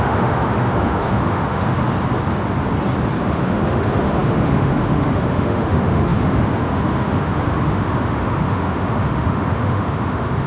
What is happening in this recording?
Soundscapes > Other
Riding the local light rail train from downtown to the nearest stop to my home late in the evening. A fairly empty train with mostly just the train and some various announcements.
ambience, city, field-recording, light-rail, rail, station, train, urban